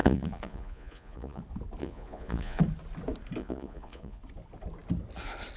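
Wind rumbling on the microphone, with irregular knocks and rattles from cranking a Shimano Socorro spinning reel and handling the rod during a fish fight. A short burst of high hiss comes near the end.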